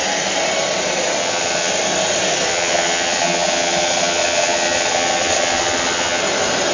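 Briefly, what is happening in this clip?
Hair dryer running steadily: an even rush of air from its fan and motor, holding one speed throughout.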